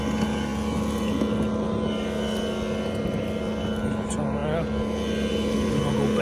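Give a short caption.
Ryobi 21-inch brushless 40V battery snowblower running steadily as it clears snow, its electric motor and auger giving a continuous whine.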